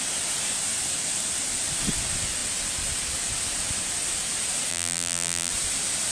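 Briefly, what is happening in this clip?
Tall waterfall streams plunging into a rock gorge: a steady rushing hiss of falling water, with a thin high hiss held on top of it.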